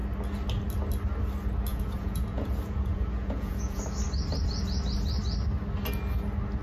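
Hands squishing and mixing rice on steel plates, with faint scattered clicks, over a steady low hum. About three and a half seconds in, a bird gives a quick run of about seven high chirps.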